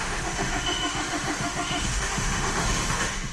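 Starter motor cranking the 2006 VW Golf's 1.9 TDI (BKC) diesel engine in a fast, even rhythm. The engine turns over but does not fire, and the cranking stops about three seconds in. This is a no-start caused by the cam timing being out (fault code P0341, cam/crank correlation). A short high beep repeats about once a second.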